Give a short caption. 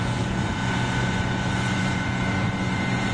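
Fire ladder truck's diesel engine and hydraulic pump running steadily as the aerial ladder is moved, a constant drone with a steady whine on top.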